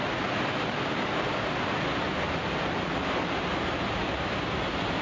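Manila LRT Line 1 first-generation (1G) light rail train pulling out of the station and running past close by. Its cars make a steady, even running noise with no distinct knocks or tones.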